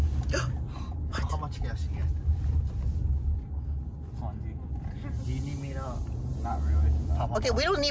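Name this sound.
car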